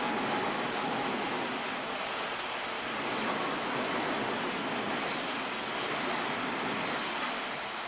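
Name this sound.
train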